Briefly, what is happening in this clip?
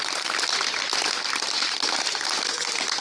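Crowd applauding: a dense, steady run of hand claps.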